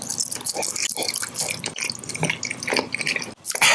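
Close-miked wet mouth sounds of a gumball being bitten and chewed: many small clicks and sticky smacks. A brief loud burst of noise comes near the end.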